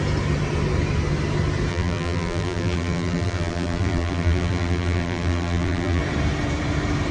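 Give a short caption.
Steady low rumble of distant road traffic, with a faint steady hum.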